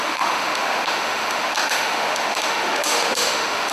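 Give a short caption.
Light, irregular clicks and taps of a clear plastic cable-splice mold being handled and fitted over a cable joint, against a faint steady hiss.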